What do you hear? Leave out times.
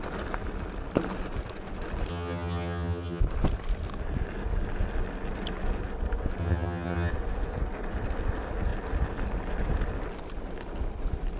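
Wind buffeting the action camera's microphone over the rolling noise of e-mountain-bike tyres on a rough country track, with many small knocks and rattles from the bike.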